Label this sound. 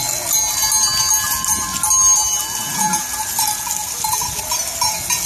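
sheep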